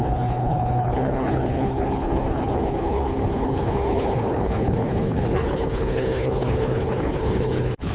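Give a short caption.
Hangkai 15 hp outboard motor running steadily, pushing an inflatable boat across open water.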